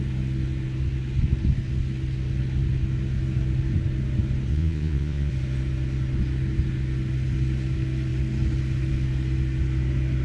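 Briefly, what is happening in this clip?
Diesel engine of compact earthmoving equipment running steadily.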